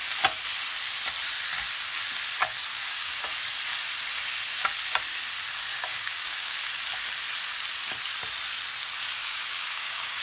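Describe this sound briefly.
Marinated pork chops sizzling in a ridged grill pan: a steady hiss, dotted with scattered sharp pops and clicks.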